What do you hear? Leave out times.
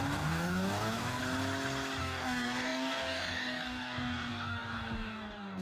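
2JZ straight-six engine held at high revs in a burnout, rear tires squealing and spinning on the asphalt.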